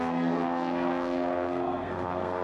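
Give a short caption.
Pratt & Whitney R-985 nine-cylinder radial engine and propeller of the Showcat aerobatic biplane, running hard in flight. Its pitch drifts slowly down and back up as the plane manoeuvres.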